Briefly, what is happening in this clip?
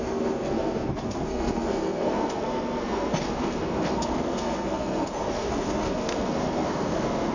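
Diesel passenger train running steadily along the track, heard from on board: continuous engine and rolling noise with the clickety-clack of the wheels over rail joints.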